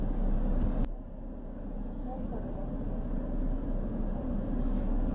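Steady hum of a car's cabin, with its engine idling, and faint voices in the background. A sharp click comes about a second in, after which the hum is a little quieter.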